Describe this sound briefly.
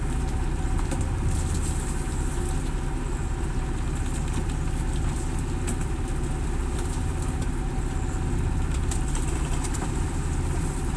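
Fishing boat's engine idling with a steady, even drone, with a few sharp ticks scattered over it.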